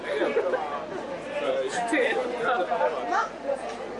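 Several people chatting, voices overlapping close to the microphone.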